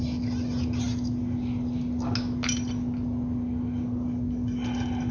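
Two small sharp metallic clicks, close together, as the metal spool of a spinning reel is slid off its main shaft, over a steady low hum.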